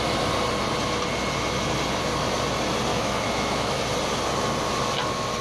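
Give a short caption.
Areksan 6 m³ truck-mounted vacuum street sweeper running: a loud, steady drone of its suction fan and engine, with the side gutter brush turning on wet pavement.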